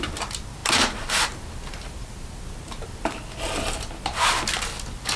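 Rotary cutter blade rolling through paper-backed fusible web along an acrylic ruler: several short scratchy strokes, with a sharp knock, the loudest sound, about a second in.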